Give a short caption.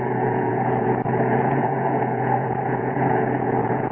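A four-wheel-drive vehicle's engine running as it comes up a rough dirt track, growing louder as it nears.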